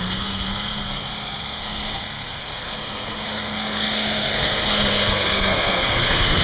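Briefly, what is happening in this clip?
Allis-Chalmers D21 pulling tractor's diesel engine running flat out under full load as it drags a pulling sled down the track.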